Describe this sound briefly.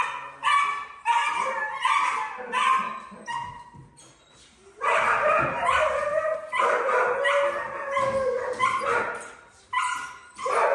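Working-dog puppies barking excitedly on their leads at a bite tug.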